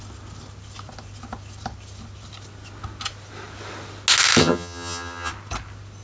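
Small clicks and knocks of hands working on a rotary hammer's motor housing, then a loud metallic clatter about four seconds in as a screwdriver and screw are set down on the workbench, followed by a few lighter knocks.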